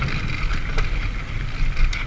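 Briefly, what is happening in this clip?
Mountain bike rolling along a dirt track: steady tyre noise on the dirt with occasional clicks and rattles from the bike, and wind rumbling on the camera microphone.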